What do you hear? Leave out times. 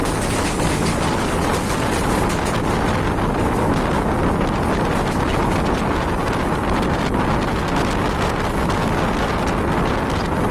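Mumbai local train running at speed: a steady rumble of wheels on rails mixed with wind rushing over the microphone.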